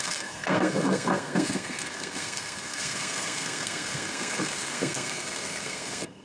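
Food sizzling as it fries in a pan, a steady hiss, with a few sharp knocks about half a second in. The sizzling cuts off suddenly near the end.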